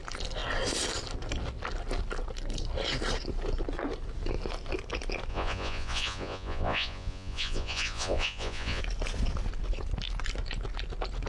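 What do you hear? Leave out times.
Close-up mouth sounds of a person biting and chewing crispy, spice-coated fried food from skewers: many sharp, irregular crunches with wet chewing between them.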